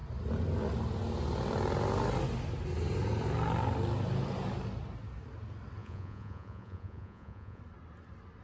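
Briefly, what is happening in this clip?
Road traffic beside a city street: a vehicle's engine note rises steadily as it accelerates.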